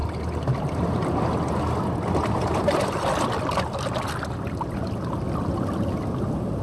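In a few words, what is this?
water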